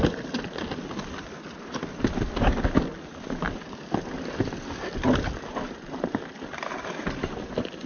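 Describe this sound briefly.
Mountain bike rolling down a rough, rocky trail: tyres crunching over loose stones and the bike rattling and clattering with each jolt, in an uneven run of knocks and clicks.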